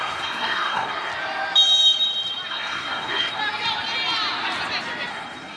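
Volleyball arena crowd cheering and shouting between points. A referee's whistle sounds one steady, shrill blast of about a second a little before the middle.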